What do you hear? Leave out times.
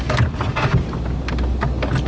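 Hard plastic clicking and knocking, with cables rustling, as a shifter USB/aux socket is pushed into a tight opening in a VW Jetta's centre console.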